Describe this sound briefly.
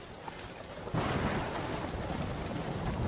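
Heavy rain pattering steadily on a tin roof.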